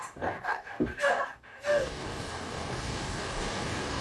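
A few short bursts of a person's voice, then from about two seconds in a steady rushing noise of wind and surf.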